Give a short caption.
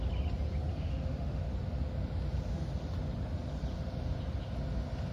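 Outdoor city waterfront ambience.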